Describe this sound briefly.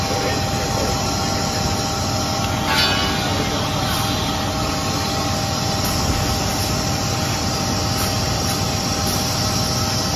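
Fire apparatus diesel engines running to drive their pumps while hose lines are charged: a steady low drone with a faint constant whine over it.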